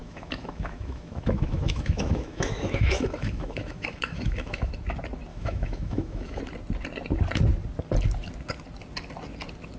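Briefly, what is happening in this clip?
Close-miked chewing and biting of tteokbokki rice cakes.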